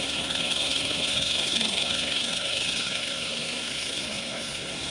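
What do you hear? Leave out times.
Small 16mm-scale live-steam garden railway locomotive and its coaches running away from the listener: a steady hiss with light rattling of wheels on the track, slowly fading.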